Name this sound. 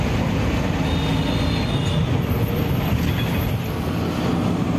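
bus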